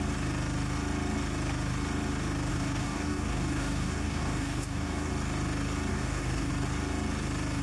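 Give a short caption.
Steady drone of an engine or motor running, pulsing evenly.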